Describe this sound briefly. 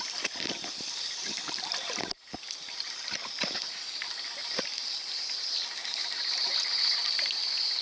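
Underwater sound picked up by a camera held below the surface.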